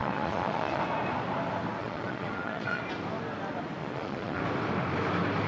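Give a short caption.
Steam-hauled train passing close by, its wheels clattering over the rail joints in a fast, steady rhythm with a hiss of steam.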